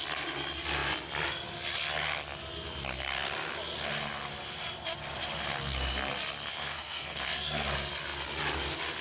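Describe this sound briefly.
Radio-controlled model helicopter flying aerobatics: a high-pitched rotor and motor whine that wavers in pitch, with the rotor noise sweeping up and down as it flips and passes.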